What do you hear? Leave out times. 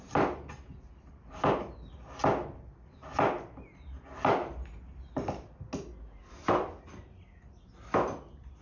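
Kitchen knife slicing through raw potatoes and knocking on a wooden cutting board.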